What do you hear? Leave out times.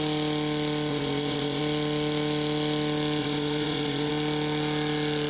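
Portable fire pump's engine running flat out, a steady, loud, high-pitched drone, driving water through the attack hoses.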